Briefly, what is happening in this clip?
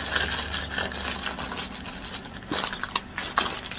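Thin plastic bag crinkling and rustling as hands twist and fold it shut around a portion of pickled spider-plant greens, with scattered small clicks.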